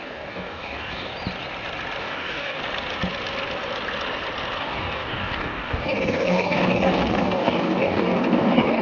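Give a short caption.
G-gauge live-steam garden-railway locomotive running with its train.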